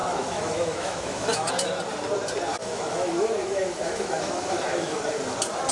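Overlapping voices of a crowd talking in a hall, with a few sharp clinks of serving utensils about one and a half and two and a half seconds in and again near the end.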